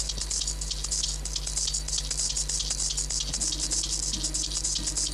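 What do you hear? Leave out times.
Craft knife cutting along a sheet of paper.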